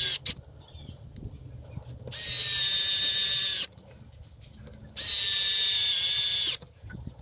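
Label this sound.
drill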